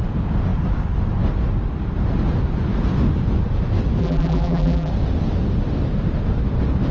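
Steady low rumbling noise of wind buffeting the microphone, with no distinct events.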